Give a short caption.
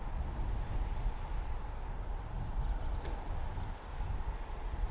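Road traffic passing over the bridge: a steady, wavering low rumble of cars.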